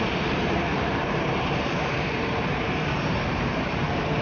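Airbus A320 airliner landing, its jet engines making a steady, loud rush of noise.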